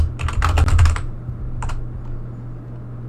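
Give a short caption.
Computer keyboard being typed on in short bursts of keystrokes with pauses between them, over a steady low hum.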